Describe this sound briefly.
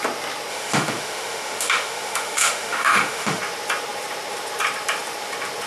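About ten irregular light clicks and taps as small screws are handled and driven into the mounting holes of a graphics card fitted with a water block, a screwdriver ticking against screw heads and the circuit board.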